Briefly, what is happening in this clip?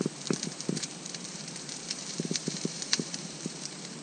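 Rice crackling in a small pan over a portable gas stove's burner, with a steady hiss and scattered ticks. Two louder knocks of a spatula against the pan come later on.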